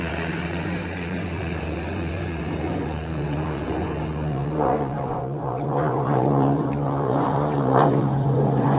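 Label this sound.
lawn mower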